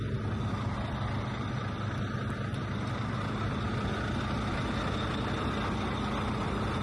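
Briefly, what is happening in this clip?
Semi truck's diesel engine idling steadily just after being jump-started.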